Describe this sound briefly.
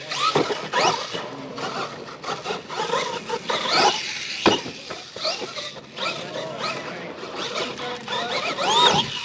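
Electric RC monster truck motor whining, its pitch sweeping up and falling back again and again as the throttle is worked.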